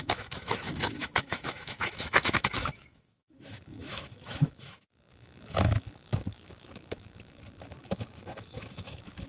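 Cardboard handled by hand: rapid scratchy scraping and crackling for about three seconds, then after a short break a single knock and lighter scattered rustling.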